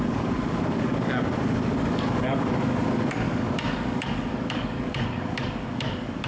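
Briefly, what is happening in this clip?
A hammer strikes a steel bar driven into an Infiniti G35 catalytic converter held in a vise, to break up and knock out the catalyst core.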